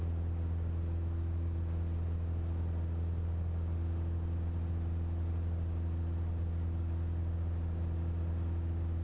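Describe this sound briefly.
Piper PA-28 Warrior III's four-cylinder Lycoming engine and propeller running steadily in flight, a constant low drone heard inside the cockpit.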